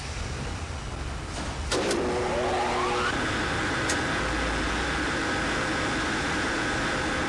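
Three-phase electric motor started forward through a contactor: a steady hum and hiss, a click a little over one and a half seconds in, then a whine rising over about a second and a half as the motor runs up to speed, settling into a steady running tone.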